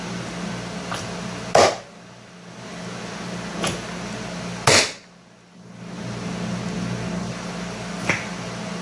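Bead-filled slime being pressed flat by hand on a table, giving sharp pops: two loud ones about one and a half and four and a half seconds in and a few faint clicks between, over a steady background hum.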